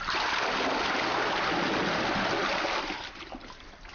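Shallow water in a drained fish tank splashing hard for about three seconds, then dying down, as a fish is grabbed by hand.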